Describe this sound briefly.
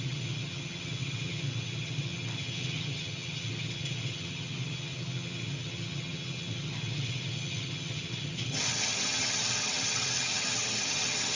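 Glass vial feeding machinery running: a vibratory bowl feeder and linear track humming steadily with small glass vials rattling through them.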